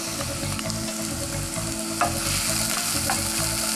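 Sliced onions frying in olive oil in a pot, a steady sizzle, stirred with a wooden spoon. Two sharp knocks come about two and three seconds in.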